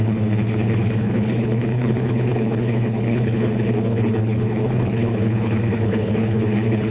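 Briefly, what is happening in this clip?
Six brushless motors and 10-inch propellers of a hand-built DJI F550-style hexacopter, heard up close from its onboard camera: a loud, steady multi-tone hum whose pitch wavers slightly as the motors keep correcting against strong wind.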